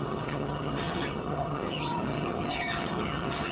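Electric tram running along its track: a steady rolling rumble from the wheels on the rails, with several sharp rattles and a faint whine through the middle.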